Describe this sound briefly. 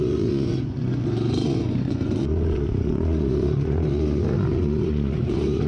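Trail motorcycle engine running under way, its revs rising and falling again and again, with scattered knocks and rattles mixed in.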